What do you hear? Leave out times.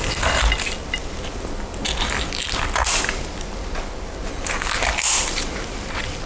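Kitchen shears cutting into a whole roast chicken's crisp skin and flesh. A run of crunching snips is heard.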